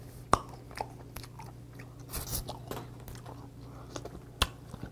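Close-miked eating: steamed red snow crab meat sucked and chewed from the leg shell, with several sharp clicks and a short slurp about two and a half seconds in.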